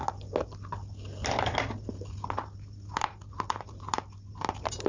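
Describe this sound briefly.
Pieces of chalk being bitten and chewed close to the microphone: irregular sharp crunches throughout, over a low steady hum.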